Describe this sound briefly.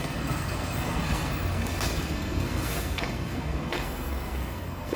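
Plastic courier mailers and a zip-lock bag rustling and crinkling as they are handled and pulled apart.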